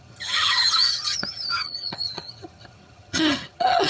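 Budgerigar warbling and chattering in high, wavering notes, starting about half a second in and tailing off after about two seconds, with a few sharp clicks. Near the end, a short burst of a person's voice.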